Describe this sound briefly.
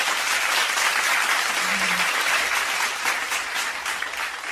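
Ginger strips frying in hot oil in a stainless steel wok.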